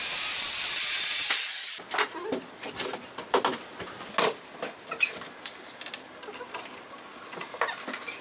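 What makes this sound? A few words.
construction work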